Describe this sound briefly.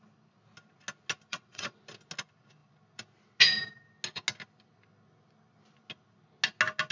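Hand ratchet clicking in short runs as short M6 bolts are snugged into a steel engine-to-transmission cover plate.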